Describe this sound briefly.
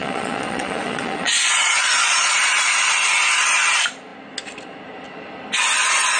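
Compressed air blowing dust out of an opened computer mouse's shell and circuit board.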